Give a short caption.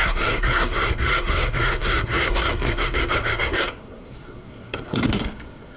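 Hand backsaw cutting the threaded neck off a jar held in a bench vise.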